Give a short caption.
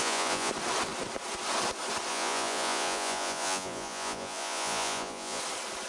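Sea water rushing and splashing along the hull of a sailing yacht under way through ocean waves, with wind buffeting the microphone.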